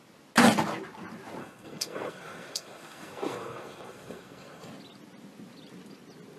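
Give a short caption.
A bow shot at an impala.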